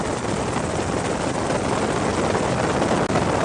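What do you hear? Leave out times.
Helicopter in flight heard from on board.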